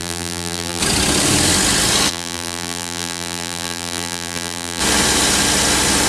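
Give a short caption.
Diesel engine of a Liebherr R 950 Demolition excavator running steadily.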